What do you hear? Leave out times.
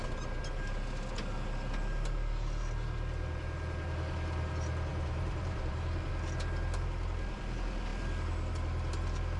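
Valtra N91 tractor's diesel engine working steadily under ploughing load, heard from inside the cab, with a thin steady whine throughout.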